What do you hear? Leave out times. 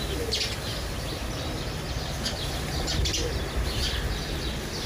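House sparrow chirping: short, sharp single chirps at irregular intervals, over a steady low background hum.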